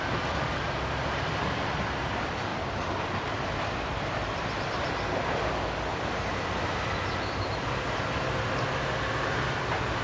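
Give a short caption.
A freight train of covered hopper wagons rolling away over the rails, with a steady rumble and rattle of wheels on track.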